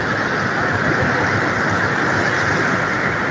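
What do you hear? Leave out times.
Steady wash of small surf breaking along a shallow sandy beach, an even hiss with no distinct events.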